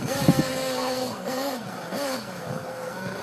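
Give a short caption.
Small two-stroke engine of a gas-powered RC car running, its high-pitched buzz rising and falling as the car speeds up and slows.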